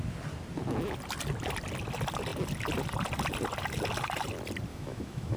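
Water splashing and dripping beside a kayak: a run of small splashes and drips from about half a second in until about four and a half seconds in. Low wind rumble on the microphone runs underneath.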